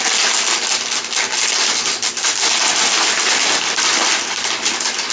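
Christmas wrapping paper being torn open and crumpled: a busy, continuous run of rips and crackles.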